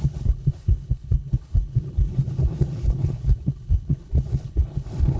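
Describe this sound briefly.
A woman's heartbeat heard close up: steady low thumps in quick, even succession.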